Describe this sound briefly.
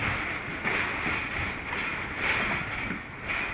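A Pakistan Railways passenger train rolls slowly out of a station, with steady running noise and wheels clattering over the rail joints.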